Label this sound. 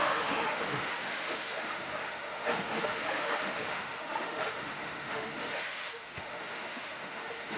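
stream water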